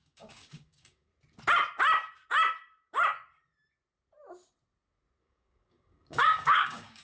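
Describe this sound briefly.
Pomeranian barking: short, sharp, high barks in quick runs of two to four, repeated again and again.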